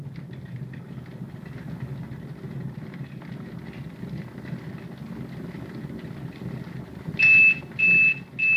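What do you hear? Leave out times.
Electric kettle heating water: a steady low rumble.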